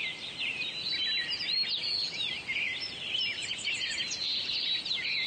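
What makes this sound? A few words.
water feature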